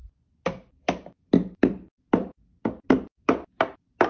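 Skincare bottles and jars set down one after another on a vanity countertop: about ten sharp knocks, a little under half a second apart.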